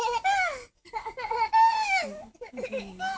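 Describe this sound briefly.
A baby laughing and squealing in a run of high-pitched bursts that rise and fall.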